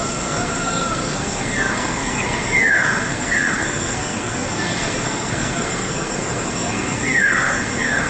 Soundscapes > Urban
Dawn chorus and sunrise in a Filipino suburb. I made this recording at about 5:15AM, from the terrace of a house located at Santa Monica Heights, which is a costal residential area near Calapan city (oriental Mindoro, Philippines). One can hear the atmosphere of this place during sunrise, with some crickets, dawn chorus from local birds that I don’t know, roosters and dogs in the distance, distant traffic hum, and few vehicles passing by in the surroundings. At #11:45, one can hear cicadas starting their noise, and at #17:17, the bell from the nearby church starts ringing. Recorded in July 2025 with a Zoom H6essential (built-in XY microphones). Fade in/out applied in Audacity.